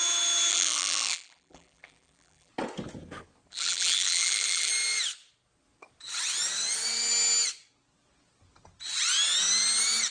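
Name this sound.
power drill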